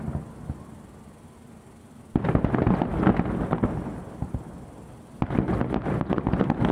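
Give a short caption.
Large aerial firework shells bursting in salvos.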